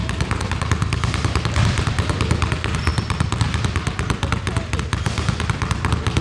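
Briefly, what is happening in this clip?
Basketballs dribbled fast on a hardwood gym floor.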